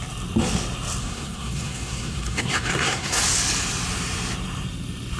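Cardboard board book being opened and handled: a soft knock, a few quick taps and clicks, then a longer rustling brush of cover and pages about three seconds in.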